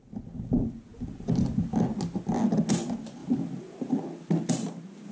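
An aluminium-framed carry case being handled and unlatched: knocks and rubbing against the case, and two sharp metal clicks from its snap catches, about two and a half and four and a half seconds in, before the lid is lifted open.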